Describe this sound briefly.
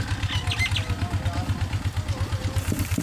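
An engine running steadily with a fast, regular low thudding beat.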